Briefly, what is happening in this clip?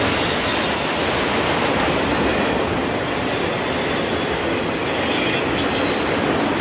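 Freight train's autorack cars rolling past close by: a steady rumble and clatter of steel wheels on the rails.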